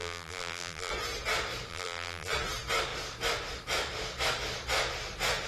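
Kundalini breath of fire: short, forceful breaths pumped from the belly in an even rhythm of about two a second, faint.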